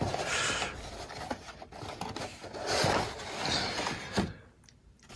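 Cardboard model-kit box being handled and its lid slid off the base: cardboard rubbing and scraping with a few light knocks, loudest about three seconds in.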